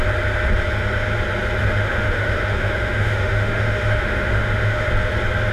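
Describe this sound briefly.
Caterpillar 140M Series 2 motor grader's diesel engine running steadily, heard from inside the cab, with a few brief knocks and thumps from the machine as it works.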